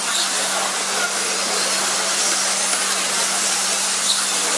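Electric 1/10-scale RC touring cars racing around the circuit: a steady wash of motor and tyre noise with faint high, shifting motor whines, over a constant low hum.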